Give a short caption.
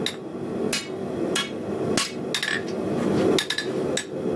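Hand hammer striking hot steel on an anvil, forging a knife blade.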